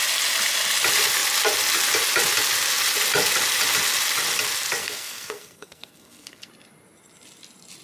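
Orzo frying and sizzling in a stainless steel saucepan on a gas stove, with a wooden spoon scraping and clicking against the pan as it is stirred. The orzo is starting to catch on the bottom. The sizzle cuts off about five seconds in.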